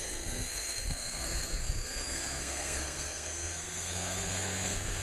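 Compass Atom 500 electric radio-controlled helicopter spooling up on the ground: a high motor and gear whine rising slowly in pitch, with a steady low rotor hum joining about halfway through.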